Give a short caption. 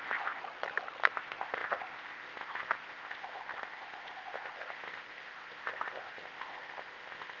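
Small waterfall trickling steadily over rock into a shallow pool, with many small sharp clicks and splashes as a Coues whitetail buck laps water.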